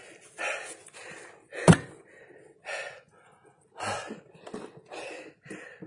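A man breathing hard in short gasping breaths, about two a second, with one sharp knock about two seconds in.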